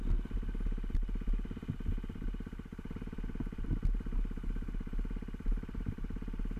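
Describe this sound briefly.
Dirt bike engine running with rising and falling revs as it is ridden over a dirt trail, under a heavy low wind rumble on the microphone, with a few sharp knocks from the bike over the bumps.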